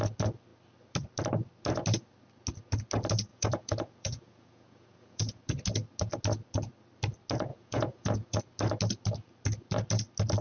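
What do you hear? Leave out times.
Typing on a computer keyboard.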